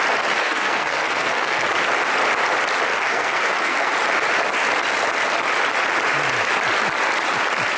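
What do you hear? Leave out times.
Large audience applauding steadily and at length in a hall.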